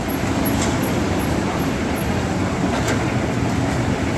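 Steady low roar of the gas burner under a karahi wok heating oil.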